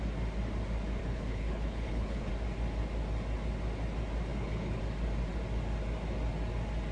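Steady low rumble with a faint, even hum over it, unchanging throughout.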